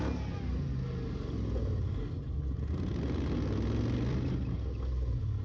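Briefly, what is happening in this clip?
An off-road vehicle's engine revving up and down repeatedly as it drives slowly over soft sand dunes, with several short knocks from the vehicle along the way.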